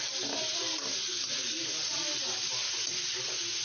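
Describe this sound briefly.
Onion, carrot and pineapple chunks sizzling in hot oil in a steel wok while a slotted metal spatula stirs them.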